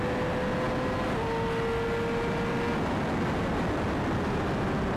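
Heavy wind rush on the motorcyclist's helmet microphone at high motorway speed, with the Yamaha R6's inline-four engine note underneath. The engine note steps down slightly about one and a half seconds in and fades under the wind about three seconds in as the bike slows.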